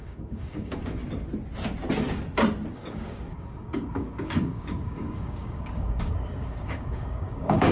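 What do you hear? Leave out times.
Steel pry bar working at the drawer of a Fire King fireproof file cabinet: scattered metal knocks, clanks and scrapes.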